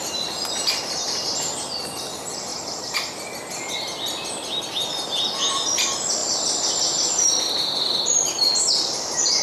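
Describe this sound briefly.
Great spotted woodpecker nestlings begging from inside the nest hole while an adult feeds them. Their calls come as high, buzzy chattering in repeated bursts of rapid notes.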